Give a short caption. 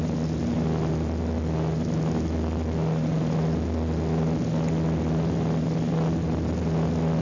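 The four Wright R-3350 turbo-compound radial engines of a Douglas DC-7B run at takeoff power, heard from inside the cabin. It is a steady, loud propeller drone with a slow pulsing beat between the engines.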